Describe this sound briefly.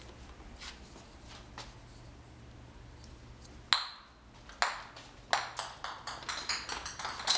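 Dented ping pong ball clicking and bouncing on a hardwood floor as a cat bats it around.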